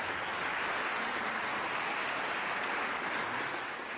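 Concert audience applauding steadily, fading out over the last second or so.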